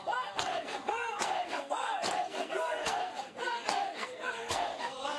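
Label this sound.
chest beating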